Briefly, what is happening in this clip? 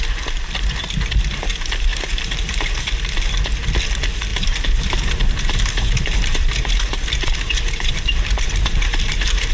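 A Standardbred harness horse's hooves clip-clopping on a dirt racetrack as it pulls a sulky, with wind rumbling over the microphone throughout.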